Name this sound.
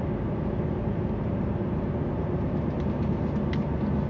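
truck engine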